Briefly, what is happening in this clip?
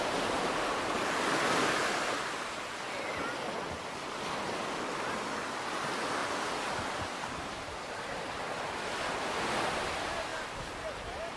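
Small surf breaking and washing up on a sandy beach, swelling louder with each wave several times. Wind rumbles on the microphone.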